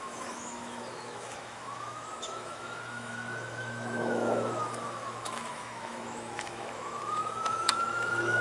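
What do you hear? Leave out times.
An emergency vehicle's siren wailing.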